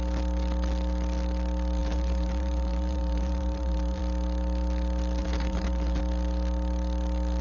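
Steady electrical mains hum in the chamber's sound or broadcast feed: a constant low drone with a few steady higher tones over it, unchanging throughout.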